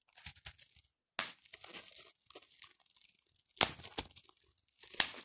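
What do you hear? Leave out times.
Bubble wrap crinkling and popping as a gloved hand squeezes it.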